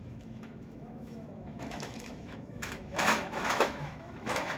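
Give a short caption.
Steel hand tools clattering and clinking on a metal workbench: a quiet stretch.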